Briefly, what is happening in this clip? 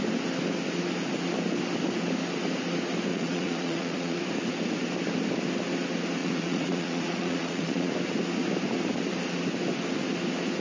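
Steady mechanical drone: a low hum under an even rushing noise, unchanging throughout.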